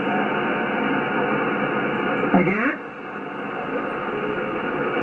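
Icom IC-756PRO II shortwave receiver on the 20 m band in upper sideband: a steady hiss of band noise with faint, jumbled voices of other stations. About two and a half seconds in, a whistling tone sweeps quickly downward, then the noise drops and slowly swells back.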